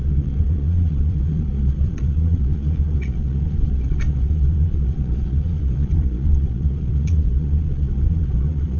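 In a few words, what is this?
compression tester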